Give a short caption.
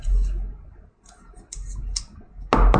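Baseball trading cards being handled and shuffled in the hands: light clicks and flicks of card stock sliding against card stock.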